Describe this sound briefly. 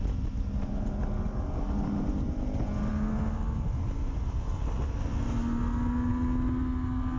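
A vehicle's engine running.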